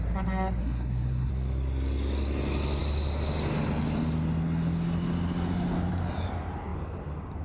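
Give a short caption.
Heavy diesel truck engine, a Western Star tractor pulling loaded multi-axle trailers, running under load. Its note drops and rises several times, with tyre and traffic noise underneath.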